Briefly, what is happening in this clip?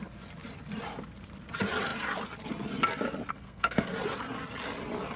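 A ladle stirring a thick, watery drumstick curry in a large metal pot: wet sloshing in uneven strokes, with a few sharp knocks of the ladle against the pot.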